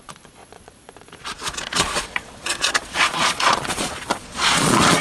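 Backpack and clothing scraping and rubbing against sandstone as a hiker squeezes through a narrow rock crack. The scraping starts about one and a half seconds in and is loudest near the end.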